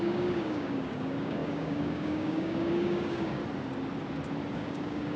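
A motor engine running steadily, its low drone wavering slowly up and down in pitch, over a constant rushing noise.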